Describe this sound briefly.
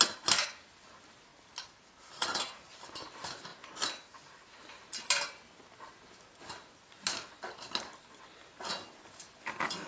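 Crampons and climbing hardware clinking and scraping on the rungs of an aluminium ladder as a climber steps up it.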